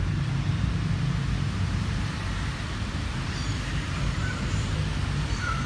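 Steady low background rumble, with two faint short chirps in the second half.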